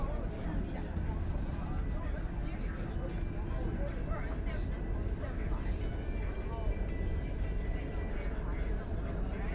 Jing'an District, Shanghai - Line 2(Shanghai Metro)
from Jing'an Temple Station to People's Square Station, Binaural recording, Zoom H6+ Soundman OKM II
23 November, 16:21